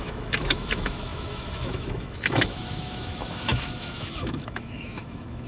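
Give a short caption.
Car interior with a steady low rumble and a few scattered clicks and rustles.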